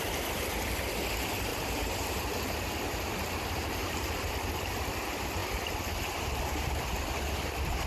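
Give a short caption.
Whitewater rushing steadily through a man-made concrete slalom channel, water churning over standing waves and past concrete blocks.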